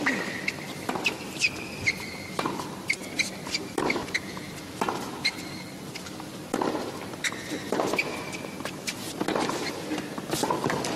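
Tennis rally on a hard court: faint, sharp racket strikes on the ball about every second, with ball bounces and short squeaks of shoes on the court surface.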